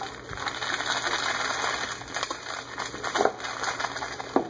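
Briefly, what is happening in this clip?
Snack package rustling as it is handled and opened.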